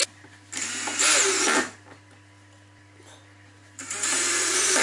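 Cordless drill/driver run in two short bursts of about a second each, working an aluminium U-channel rail into a plywood tabletop. Each burst gets louder just before it stops, and there are a couple of short clicks at the start.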